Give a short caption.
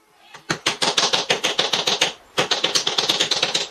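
Wooden dowel tapping rapidly on a steel tee nut, driving it down into a hole in a hardwood block.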